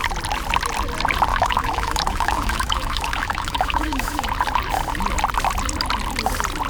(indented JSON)
{
  "title": "chōzubachi, Ryoanji, Kyoto - bamboo tube, flux",
  "date": "2014-11-06 13:46:00",
  "latitude": "35.03",
  "longitude": "135.72",
  "altitude": "98",
  "timezone": "Asia/Tokyo"
}